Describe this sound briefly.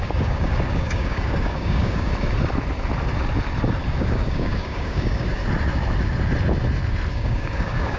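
Steady wind buffeting the microphone, mixed with tyres rolling over a loose gravel track, as an RFN Rally Pro electric dirt bike rides along.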